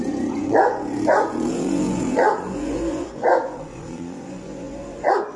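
A bully kutta (Pakistani mastiff) barking: six single barks at uneven gaps, the last two close together near the end. A low steady hum runs under the first three seconds.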